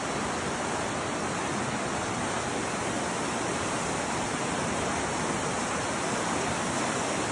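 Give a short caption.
Fast white-water river rushing over rocks.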